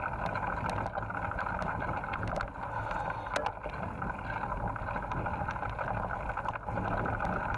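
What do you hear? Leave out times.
Mountain bike riding fast along a dirt forest trail: a steady rush of wind and tyre noise, with frequent sharp rattles and knocks from the bike going over bumps.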